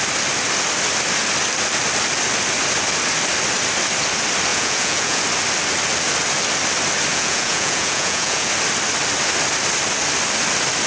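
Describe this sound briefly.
Heavy rain pouring steadily onto trees and palm fronds: a dense, even hiss with no let-up.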